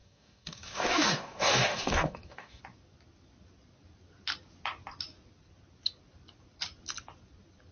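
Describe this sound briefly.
Handling noise of the recording camera as it is moved and turned.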